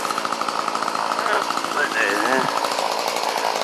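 A small engine running steadily with a fast, even pulse in the background.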